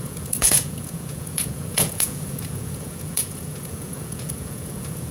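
Split firewood burning in a wood stove with its door open, crackling: a quick cluster of loud sharp pops just under a second in, then a few single pops over the next few seconds.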